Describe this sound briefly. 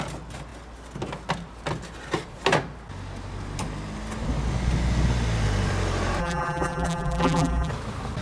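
Cordless drill/driver backing out the screws of an air conditioner's control-box cover.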